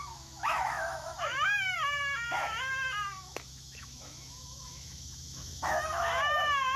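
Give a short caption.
Small dog howling and whining at a new cat in long, wavering cries that rise and fall, in several bouts.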